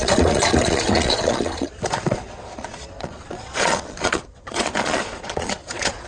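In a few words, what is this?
water pouring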